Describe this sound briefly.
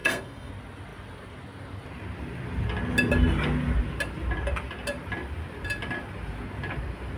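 Steel utensils clinking, tapping and scraping against an aluminium pressure cooker as ingredients are tipped in from a steel bowl and stirred with a steel spatula: irregular sharp clinks in clusters, over a low rumble.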